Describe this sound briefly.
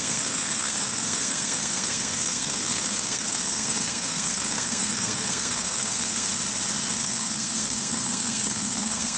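Portable bandsaw mill running, its gasoline engine and band blade sawing through a white ash log in a steady drone and hiss.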